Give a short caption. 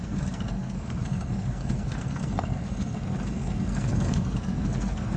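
Mahindra Bolero Pickup's engine running on the move, with road noise, heard from inside the cab as a steady low drone.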